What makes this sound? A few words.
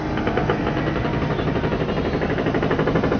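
diesel engine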